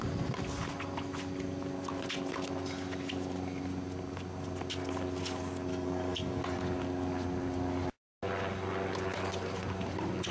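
Doubles tennis rally on a hard court: sharp pops of racquets striking the ball and the ball bouncing, some in quick pairs, over a steady low hum. The sound drops out briefly about seven and a half seconds in.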